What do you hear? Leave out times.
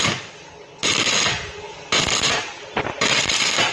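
Stick (arc) welding on a steel tube frame.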